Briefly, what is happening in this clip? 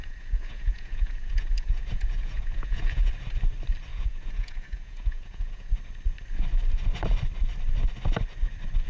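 Scott Scale hardtail mountain bike ridden over a dirt pump track: a steady low rumble of knobby tyres on dirt, with wind buffeting the chest-mounted microphone.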